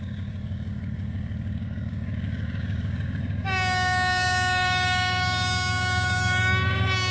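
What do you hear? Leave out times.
TE33AC diesel-electric freight locomotive approaching, its engine rumble growing steadily louder.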